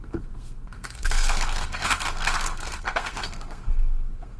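Foil trading-card pack wrappers crinkling and rustling as they are handled, loudest from about a second in for a second and a half, then lighter rustles and a soft knock near the end.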